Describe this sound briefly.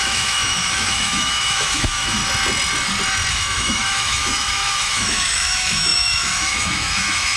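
Electric drill coupled to a sea-fishing reel, running steadily with a constant high whine as it winds the line in from deep water with a fish on.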